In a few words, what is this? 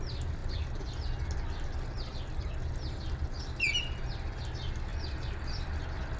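oriole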